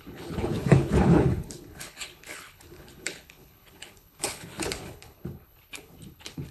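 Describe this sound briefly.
Cardboard carton and packing being handled as a boxed lawn mower is unpacked: rustling, scraping and knocking in irregular bursts.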